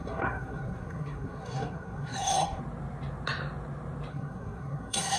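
A metal measuring cup clinking against a glass jar as flour is scooped out and levelled off with a knife: a few faint, scattered clinks and scrapes.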